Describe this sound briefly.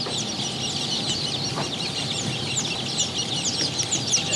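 A crowd of baby chicks peeping.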